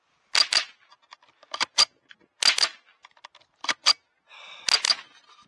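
.22 rimfire semi-automatic rifle (Smith & Wesson M&P 15-22) firing at steel plate targets: about five pairs of sharp cracks, each pair a fraction of a second apart, spread over the few seconds.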